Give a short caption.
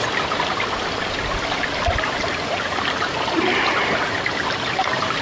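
Shallow creek trickling over rocks, a steady, quiet rush of water, with a few faint knocks as wood is pushed into the campfire.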